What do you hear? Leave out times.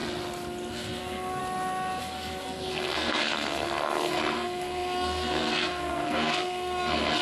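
Radio-controlled 700-size Goblin helicopter in flight: a steady rotor and drive whine that shifts a little in pitch.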